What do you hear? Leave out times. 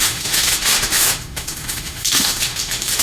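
Trading-card pack wrapper crinkling and tearing as it is ripped open by hand.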